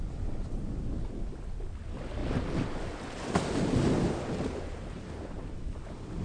Soundscapes > Nature
WATRSurf-Gulf of Mexico Predawn Beach, calm surf 530AM QCF Gulf Shores Alabama Zoom H3VR
Gulf of Mexico Beach, Gulf Shores, Alabama, predawn. Waves, wind.
beach, field-recording, gulf, surf, waves, wind